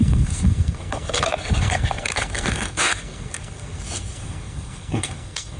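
Scraping, rustling and sharp clicking noises, irregular and close by, with a low thump at the start and a couple of sharp clicks near the end.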